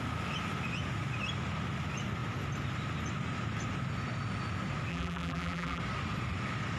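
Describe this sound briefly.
Steady rumble of wind on the microphone while riding a bicycle in city traffic, with motor scooter and car engines around.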